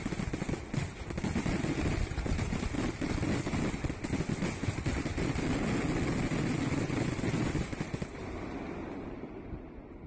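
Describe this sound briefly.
Aerial firework shells bursting in a finale barrage.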